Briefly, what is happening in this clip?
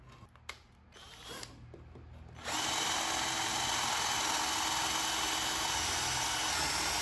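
Clicks from a plastic drill-bit case and a keyless chuck being handled and tightened, with two brief spins of the drill motor.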